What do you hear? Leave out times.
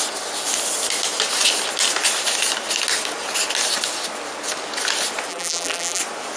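Origami paper being folded and creased by hand: scattered crisp rustles and crackles.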